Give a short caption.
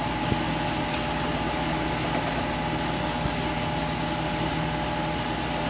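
Steady machine hum with a constant tone, with a few faint short clicks.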